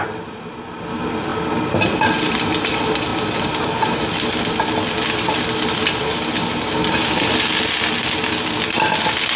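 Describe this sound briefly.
Chopped onion and ginger sizzling in hot oil in a wok, stirred with a wooden spatula that scrapes and taps against the pan.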